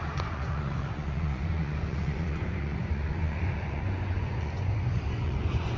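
Steady low rumble of motor traffic, with a droning engine hum underneath.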